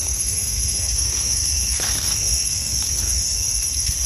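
Steady high-pitched insect chorus over a low rumble. About two seconds in and again near the end come faint rustles and scrapes as a knife trims the dirt off a mushroom stem among dry leaf litter.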